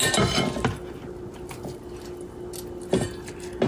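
Light kitchen clatter: a sharp clack about a quarter second in and two short knocks near the end, as a plastic bowl is moved on a glass-top stove and a hand works in a stainless steel mixing bowl. A faint steady hum runs beneath.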